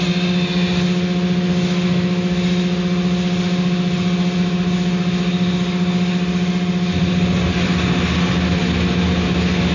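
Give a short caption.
Automatic tunnel car wash running: a steady machine hum from the wash equipment over the hiss of water spraying onto the car.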